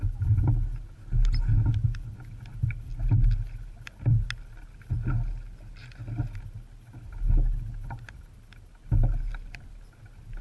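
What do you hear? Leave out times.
Irregular low thumps and knocks on a plastic fishing kayak, with short sharp clicks, as a striped bass is landed, lifted aboard and handled.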